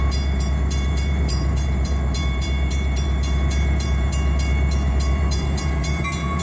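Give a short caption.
Metra MP36PH-3S diesel locomotive's EMD 645 V16 engine running loudly at close range, a steady deep drone.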